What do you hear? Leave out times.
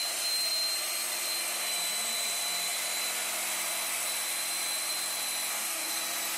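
Electric motor of a RIDGID B-500 pipe bevelling machine spinning up with a quickly rising whine.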